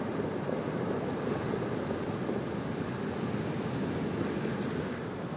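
Ocean surf breaking on the shore, a steady wash of waves with no distinct single crash.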